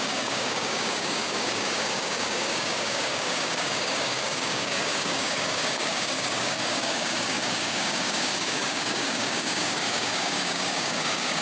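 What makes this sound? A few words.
waterfall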